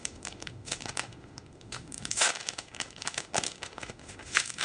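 A Magic: The Gathering booster pack's foil wrapper crinkling as it is torn open and pulled apart by hand, in irregular rustles that are loudest about two and a half seconds in and again near the end.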